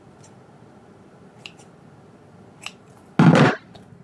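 Scissors working on seam-binding ribbon: a few faint snips and clicks, then a loud, short burst of noise about three and a half seconds in.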